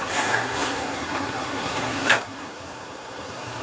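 Instrument cluster circuit board being handled and turned over on a wooden workbench, with a sharp knock about two seconds in and a lighter click near the end, over a steady low hum.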